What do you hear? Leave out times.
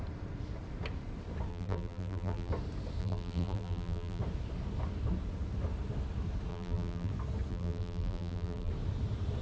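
Steady low rumble of an underground metro station and a running escalator.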